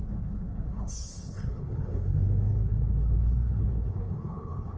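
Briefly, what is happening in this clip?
Inside a Van Hool NEW AG300 articulated bus: six short, evenly spaced beeps of the door-closing warning.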